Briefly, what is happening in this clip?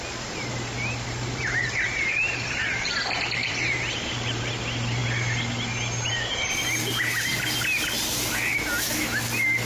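Small birds chirping in short scattered calls over a faint steady low hum; no mooing is heard.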